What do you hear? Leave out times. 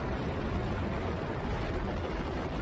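Onboard sound of an open-wheel single-seater race car at speed on a flying lap: engine noise blended with heavy wind rush over the camera microphone, steady and loud.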